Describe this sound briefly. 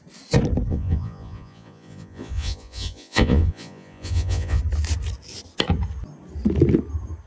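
Kitchen knife slicing fruit (lime, peeled green mango) on a wooden chopping board: three sharp knocks of the blade on the board, the first the loudest, with rubbing and scraping in between.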